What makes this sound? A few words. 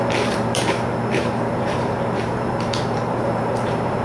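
chewing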